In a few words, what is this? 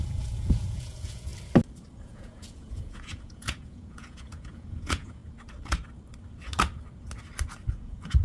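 kitchen scissors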